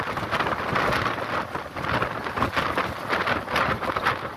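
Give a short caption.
Steady rush of wind and road noise from a moving vehicle, with wind buffeting and crackling on the phone's microphone.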